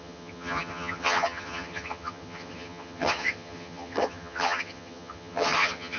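Water sloshing and splashing in short separate bursts, about one every second, with a single sharp click a little past the middle.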